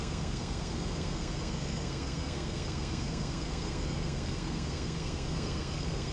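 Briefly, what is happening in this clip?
Helicopter running steadily: a constant engine and rotor drone with a strong low hum and a faint high whine, unchanging throughout.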